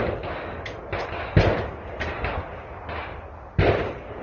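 AR-15 rifle firing three single shots, spaced about one and a half to two seconds apart, each a sharp crack with an echoing tail. A few fainter cracks come in between.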